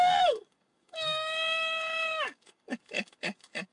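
A man's voice making high, drawn-out wordless exclamations: a call rising in pitch that breaks off half a second in, then a long held high note, then a few short laughs near the end.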